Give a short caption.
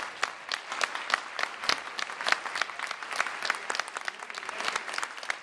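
Large audience applauding: many people clapping at once, with a few sharp, louder claps close by.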